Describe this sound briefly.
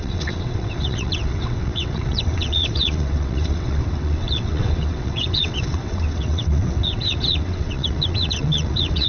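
Five-week-old chicks peeping: many short, high peeps scattered throughout.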